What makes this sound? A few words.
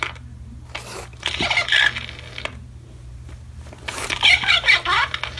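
talking doll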